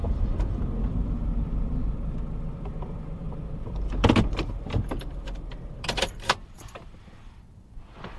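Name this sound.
car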